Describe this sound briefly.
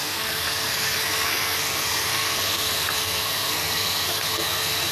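Canister vacuum cleaner running steadily with a constant rushing suction hiss.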